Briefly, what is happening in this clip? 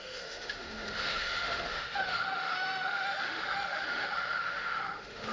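Drift car's engine heard from inside the cabin, held at high revs with its pitch dropping and climbing again as the throttle comes off and on, over continuous tyre squeal from sliding tyres.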